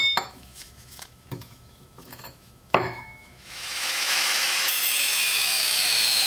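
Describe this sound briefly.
Angle grinder with a thin cut-off disc running and cutting a curved piece of metal clamped in a vise, its whine dipping in pitch as the disc bites.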